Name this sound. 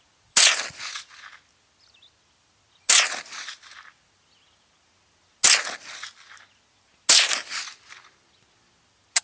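rifle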